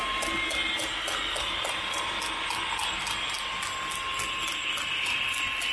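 Model train rolling along layout track, heard from a car in the train: a steady ticking at about four a second over a low running hum.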